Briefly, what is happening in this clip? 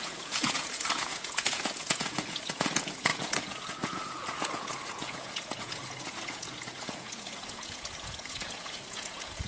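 A horse cantering and jumping around a wet sand arena: irregular hoofbeats, with splashing in the soaked, puddled footing.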